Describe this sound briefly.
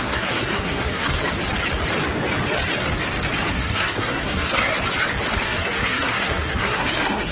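Alsthom diesel-electric locomotive running under way, its engine heard clearly from the carriage coupled right behind it, over the steady rolling noise of the train on the rails.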